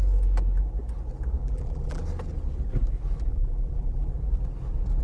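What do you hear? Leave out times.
Car interior noise while driving slowly on a residential road.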